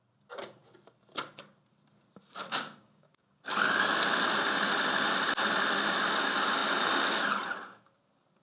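Electric food processor running for about four seconds, its blade chopping sliced mushrooms and spinach, a steady motor noise that starts and stops abruptly. A few short knocks of ingredients and bowls being handled come before it, and one more knock follows.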